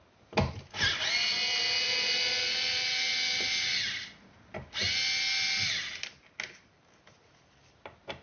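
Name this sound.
power screwdriver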